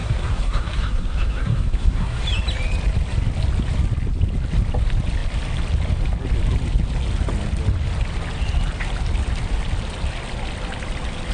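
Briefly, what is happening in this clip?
A flock of flamingos calling, a few short calls over a steady outdoor background.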